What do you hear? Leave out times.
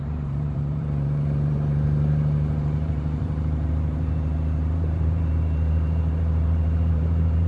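Heavy diesel truck engine heard from inside the cab, pulling under load. It eases off and comes back on several times, with short drops in the sound.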